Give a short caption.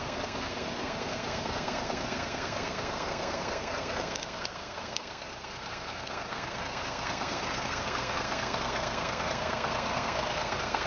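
A Mitsubishi 6D16 turbo-diesel straight-six idling steadily, with a few small clicks and knocks on top.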